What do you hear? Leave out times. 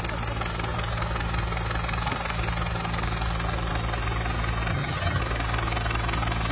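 Helicopter engine and rotor running with a steady low hum.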